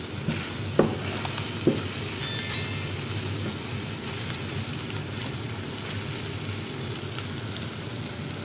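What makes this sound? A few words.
frying food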